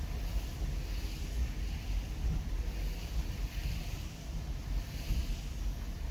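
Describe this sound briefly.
Car moving in slow traffic on a wet road, heard from inside the cabin: steady low engine and road rumble.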